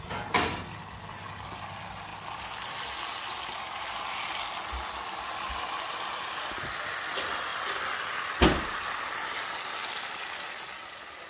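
Hot fat sizzling in a metal roasting pan holding a roast duck fresh out of the oven, with a few clunks of the pan and oven; the sharpest clunk, about eight seconds in, is the loudest.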